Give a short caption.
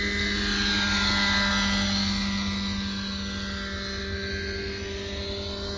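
MD 500-series light turbine helicopter hovering and manoeuvring low.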